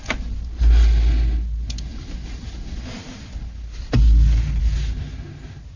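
A quiet room with a few faint clicks and two soft, low thumps, about a second in and about four seconds in.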